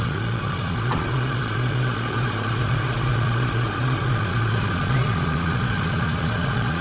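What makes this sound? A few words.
car engine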